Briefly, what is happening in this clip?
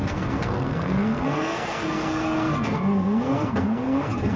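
Drift car's engine heard from inside its stripped, caged cabin, revving up and down over and over as the car slides, with tyre squeal and rushing noise.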